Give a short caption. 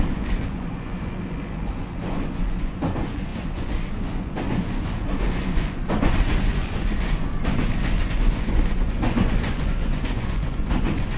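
Cabin running sound of a JR East E127-0 series electric train (Toyo IGBT-VVVF, MT71 traction motors) at speed.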